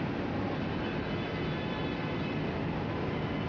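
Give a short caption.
City ambience: a steady hum of distant traffic rising from the streets below, with a few faint brief tones.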